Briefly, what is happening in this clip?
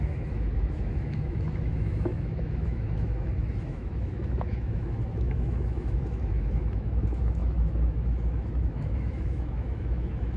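Outdoor ambience dominated by a steady low rumble.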